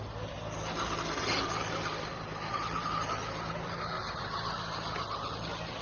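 Electric motors and gearboxes of RC crawler trucks whining as they drive. The whine comes in about half a second in and fades out near the end.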